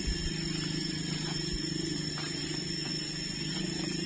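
Steady buzzing of tropical insects with a constant high ringing tone, over a low steady hum. Faint footfalls and swishes of someone walking through tall undergrowth come a few times.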